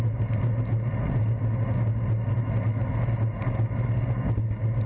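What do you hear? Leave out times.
Loud, steady, muffled low rumble of a bicycle rolling over a rain-wet road, picked up by a handlebar-mounted GoPro Hero 2.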